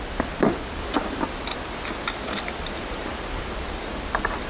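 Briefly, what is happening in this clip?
Small plastic clicks and taps as a handheld trolling-motor remote's plastic case is handled and pried open.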